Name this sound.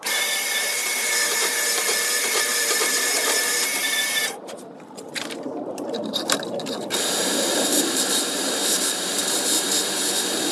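bandsaw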